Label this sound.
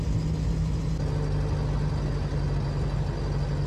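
engine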